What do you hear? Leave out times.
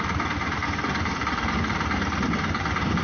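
Narrow-gauge diesel locomotive's engine running at low speed as it rolls slowly along the track, growing louder as it comes closer.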